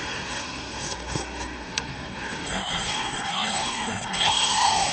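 Radio-controlled model Pilatus PC-6's motor spinning its propeller on the ground, revving up and down in short surges with a high whine from about halfway through.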